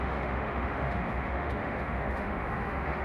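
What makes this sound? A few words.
ambient noise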